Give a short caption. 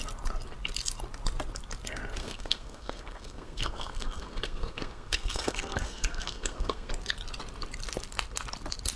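Close-miked biting and chewing of shell-on spicy crayfish: irregular crisp cracks and crunches as the shells are bitten and pulled apart, with wet chewing between them.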